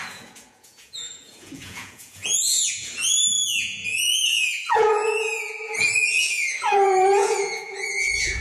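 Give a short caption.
Young Grand Bleu de Gascogne hounds baying and yelping.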